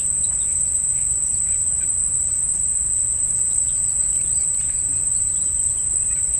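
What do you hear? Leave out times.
Insects droning in one steady, unbroken high-pitched whine, with scattered short bird chirps over it.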